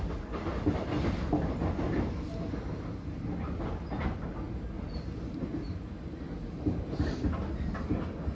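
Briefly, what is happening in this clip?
Korail 311000-series electric multiple unit, a Toshiba GTO-VVVF train, running, heard from inside the passenger car: a steady low rumble with irregular knocks from the wheels on the track.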